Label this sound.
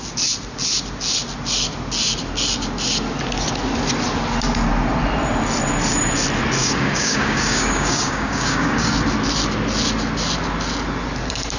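straight razor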